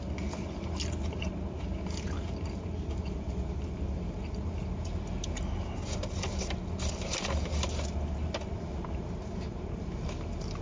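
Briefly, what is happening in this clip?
A person chewing and eating food with a fork close to the microphone, with scattered short mouth and fork clicks, over a steady low hum inside a car's cabin.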